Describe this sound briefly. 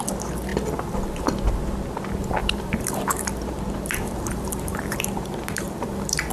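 Close-miked macarons being bitten and chewed: the crisp shells crunch and crackle in many short sharp clicks, with soft chewing in between and a steady low hum underneath.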